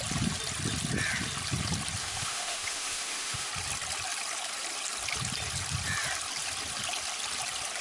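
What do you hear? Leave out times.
Water in a small concrete-lined irrigation canal flowing through a sluice with a steady babbling rush.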